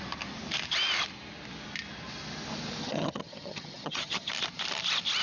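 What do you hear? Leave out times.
Cordless power driver with a socket backing out timing-cover bolts in many short runs, its motor whine rising and falling in each, with sharp clicks between runs.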